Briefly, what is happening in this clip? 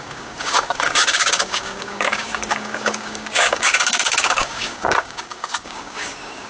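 Cordless drill driving wood screws into a pine board, heard as three short bursts of fast rasping, with a couple of sharp knocks after the last one.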